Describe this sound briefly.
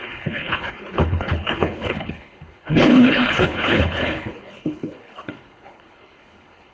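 A cardboard router box being opened and handled by hand on a wooden table: irregular taps, knocks and scrapes of cardboard.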